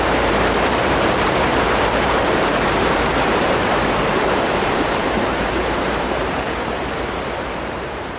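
Steady rush of flowing water, slowly fading out.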